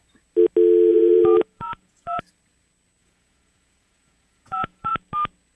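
Telephone dial tone for about a second, then touch-tone keypad beeps as a number is dialled: three digits, a pause of about two seconds, then three more.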